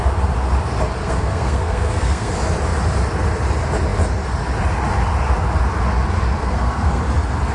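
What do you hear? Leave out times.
City street traffic: a steady rumble of passing vehicles.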